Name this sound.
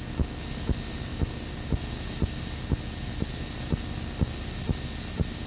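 hum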